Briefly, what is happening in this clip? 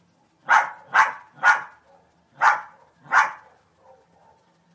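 Small dog barking over and over: sharp barks in quick runs of two to four.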